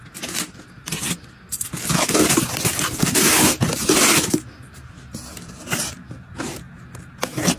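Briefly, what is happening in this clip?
Cardboard boxes being opened by hand: packing tape tearing and cardboard flaps scraping in short strokes.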